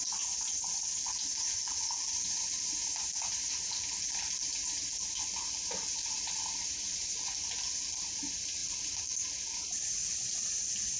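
Chopped garlic sizzling faintly in a kadhai of hot oil tempered with mustard seeds, cumin and curry leaves, a steady hiss with scattered small crackles.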